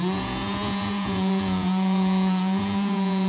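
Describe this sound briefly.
Gas chainsaw bucking a red oak log.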